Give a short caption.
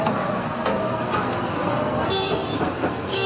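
Car assembly-line factory noise.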